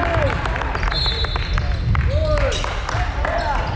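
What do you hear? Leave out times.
Basketball shoes squeaking on a hardwood gym floor and a ball bouncing during play.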